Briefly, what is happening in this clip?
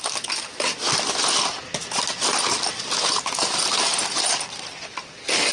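Hands rummaging in a cardboard box: plastic bags and clear plastic lure boxes crinkling and rustling, with irregular clicks and taps as the boxes knock together.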